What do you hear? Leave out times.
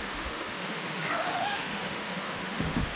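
Valley stream rushing steadily.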